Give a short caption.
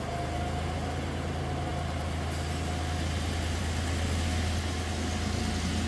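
Diesel-hauled passenger train running past at close range.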